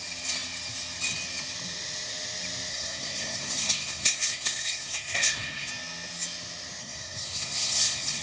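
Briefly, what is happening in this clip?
Homemade RC robot's spinning saw blade cutting through weeds and brush: a steady motor hum with a high rasp as the blade bites into stems.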